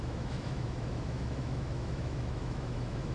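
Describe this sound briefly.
Large barn ventilation fans running, a steady low motor hum. A few short calls or voices cut through it now and then.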